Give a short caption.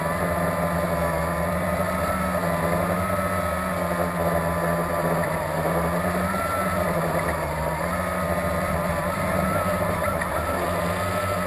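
Blade 350QX quadcopter's electric motors and propellers buzzing steadily in flight.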